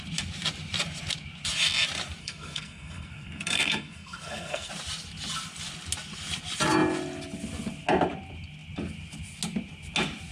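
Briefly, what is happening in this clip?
A cable in corrugated plastic split loom is handled and fed along an aluminium tray. It makes irregular rubbing and scraping, with scattered sharp clicks and knocks.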